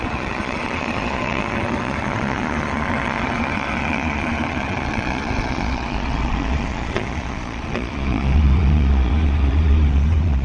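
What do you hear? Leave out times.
Diesel bus engines running as an Alexander Dennis Enviro400 double-decker drives off past the camera, among general street traffic.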